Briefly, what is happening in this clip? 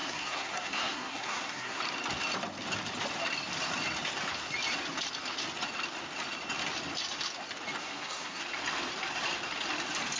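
Bucket-chain excavator running.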